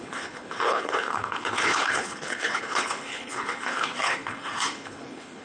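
A cardboard shotshell box and its plastic insert being handled as a 20-gauge shotshell is pulled out: an irregular run of small clicks, taps and rustles that stops about five seconds in.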